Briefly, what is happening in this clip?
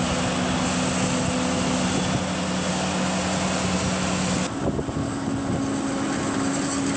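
Claas Jaguar 950 forage harvester chopping maize, its engine and chopping gear making a loud steady drone with a high whine over it, mixed with the tractor pulling the trailer alongside. The engine pitch shifts a little now and then.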